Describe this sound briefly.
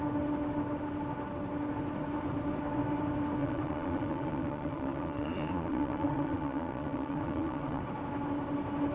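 Diesel train running along rusty, wooden-sleepered track: a steady engine drone with its pitch held nearly constant over the rumble of the wheels on the rails.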